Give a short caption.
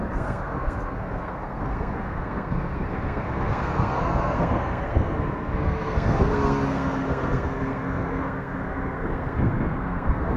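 Road traffic passing close by on a multi-lane boulevard: a steady rush of car tyres and engines.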